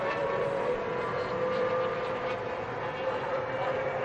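IndyCar race cars' twin-turbo V6 engines running on the oval, a steady high whine over the hiss of track noise.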